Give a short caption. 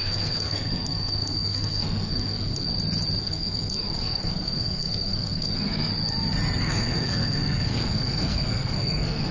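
Chickens: a rooster crowing and hens clucking, faint, over a steady high-pitched drone.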